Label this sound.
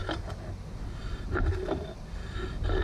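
hand tools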